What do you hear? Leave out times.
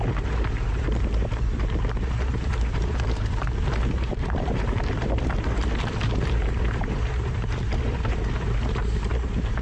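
Steady wind noise buffeting the microphone, a loud even rush with a heavy low rumble.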